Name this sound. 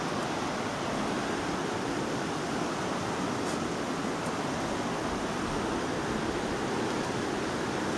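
river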